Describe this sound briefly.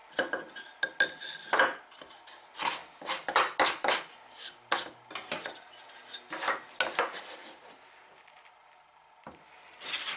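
Hand plane taking shavings off the edges of a freshly glued wooden splice joint, stroke after stroke.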